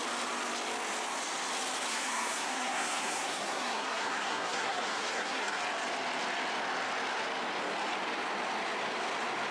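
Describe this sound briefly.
A field of dirt-track stock cars racing around the oval, their engines blending into a loud, steady din.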